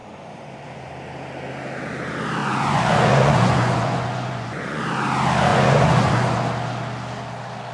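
2022 Land Rover Defender V8's supercharged V8 engine as the car drives past at speed. It grows louder, then sweeps past twice with a falling pitch, about three and a half and six seconds in. It fades afterwards and cuts off suddenly at the end.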